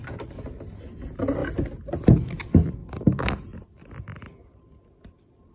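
Handling of a Cricut Maker 3 cutting machine's plastic body as it is tipped over: scraping and rustling, then about four loud knocks in quick succession, the first the loudest.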